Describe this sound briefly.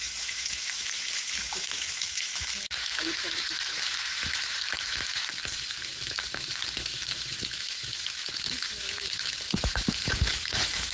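Light rain pattering and dripping onto wet fallen leaves in woodland, a steady fine crackle of many small drops.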